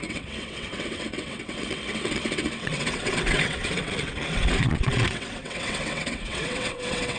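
Roller coaster ride noise picked up by a wrist-mounted GoPro: a steady rushing noise with a loud rumbling thump about four and a half seconds in and a short squeal near the end.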